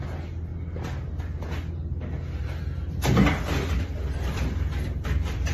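A steady low hum, then from about three seconds in, rustling and knocking as packing material is handled inside a plywood shipping crate.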